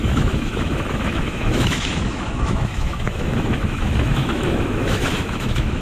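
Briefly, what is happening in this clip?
Santa Cruz Heckler mountain bike riding fast down a rough, wet trail: a steady rush of wind on the microphone over the rumble of tyres on gravel and mud, with frequent sharp rattles and knocks from the bike over bumps.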